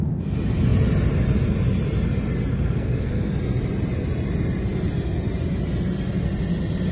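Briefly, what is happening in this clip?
Steady low drone of a Boeing 767-400ER airliner's engines and airflow.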